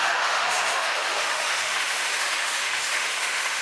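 Studio audience applauding a punchline: dense, steady clapping that starts right as the joke ends and holds through.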